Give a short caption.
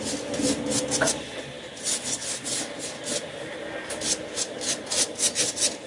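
Pastry brush dabbing and stroking melted butter onto a sheet of phyllo dough in a baking tray: a faint, quick series of soft brushing strokes.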